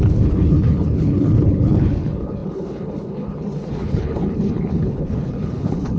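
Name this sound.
wind and water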